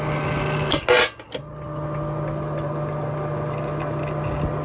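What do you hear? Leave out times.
Homemade induction case-annealing machine humming steadily, with brass rifle cartridge cases clinking against metal.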